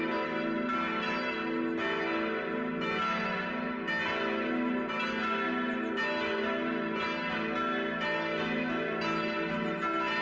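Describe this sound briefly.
Full peal of four swinging church bells ringing together, their strokes overlapping continuously, each note ringing on under the next.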